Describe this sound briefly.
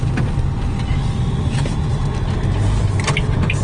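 Renault Espace IV's 2.0 dCi four-cylinder diesel engine idling steadily, heard from inside the cabin.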